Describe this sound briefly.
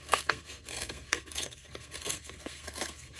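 A sheet of heavy printed paper being torn slowly by hand: a long, uneven run of small ripping crackles.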